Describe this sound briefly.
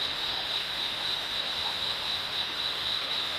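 River water running over rocks in a steady rush, with insects keeping up a continuous high, rapidly pulsing trill.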